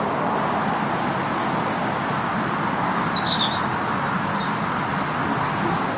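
Steady, faint outdoor background hiss, with a few brief, faint high bird chirps around the middle.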